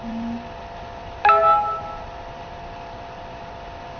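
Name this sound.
chime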